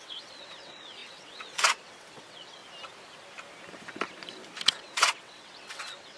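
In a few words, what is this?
wildebeest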